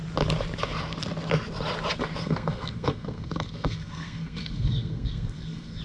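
Footsteps of someone walking on hard ground, sharp irregular steps about twice a second, over a steady low hum. A few short, falling bird chirps come in about four and a half seconds in.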